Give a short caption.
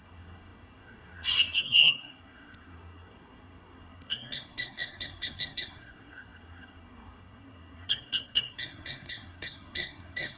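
Drongo calling.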